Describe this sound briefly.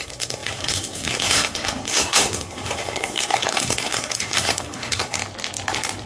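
Small plastic tackle packet crinkling in the hands as it is handled, with irregular crackles throughout.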